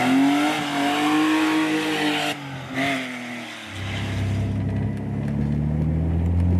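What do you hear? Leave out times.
A BMW E30 with a swapped-in E36 2.5-litre 24-valve straight-six engine revving hard, its pitch climbing and dropping several times, while its tyres squeal as the car slides.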